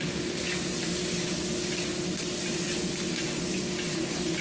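Prawns, celery and asparagus lettuce stem sizzling in a wok as they are stir-fried, with scattered clicks and scrapes of the spatula against the wok over a steady low hum.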